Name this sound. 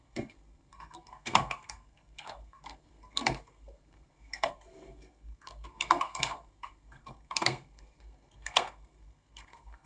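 knitting needles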